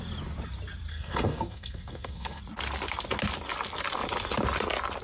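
Small fish and water being shaken out of a woven bamboo fish trap into a plastic basin, making irregular wet splashes and knocks. There is one knock about one and a half seconds in, and they come thick and fast in the second half.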